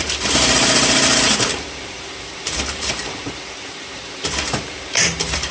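Sewing machine stitching a zipper onto cotton lining fabric: one run of rapid stitching lasting about a second and a half, then two short bursts of stitches, and a sharp knock near the end.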